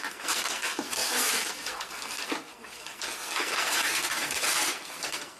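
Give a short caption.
Wrapping paper rustling and tearing in a run of short, crackly bursts as a birthday present is unwrapped.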